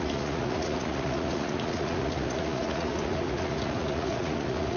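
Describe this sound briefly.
Heavy rain falling steadily on trees and surfaces, with scattered sharper drop hits, over a steady hum.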